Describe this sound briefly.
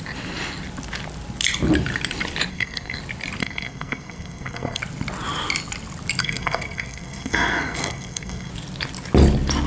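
Close-miked chewing of pizza with wet mouth clicks and smacks, coming in scattered bursts.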